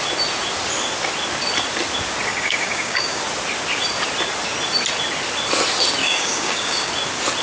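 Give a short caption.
Outdoor forest ambience of birds chirping.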